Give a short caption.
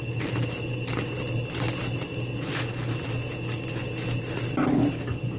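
Plastic cling film crinkling and rustling as it is wrapped around a stack of round breads, with scissors snipping the film.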